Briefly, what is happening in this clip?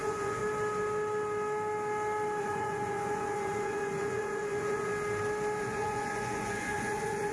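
Tractor-driven sunflower threshing machine running steadily: a constant pitched hum with several overtones over a dense noise of the working machinery.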